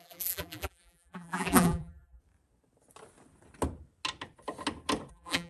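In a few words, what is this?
ratchet wrench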